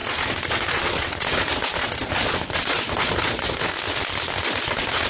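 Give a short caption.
Ground firework fountain spraying sparks, giving a dense, continuous crackling over a hiss.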